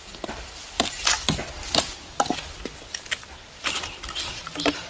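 A knife blade chopping into small hard green fruits held in the hand: about eight sharp knocks in an uneven rhythm from about a second in, thinning out near the end.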